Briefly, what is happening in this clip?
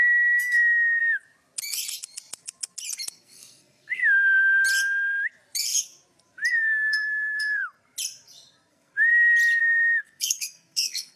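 Caged lovebird singing with sharp, high chirps.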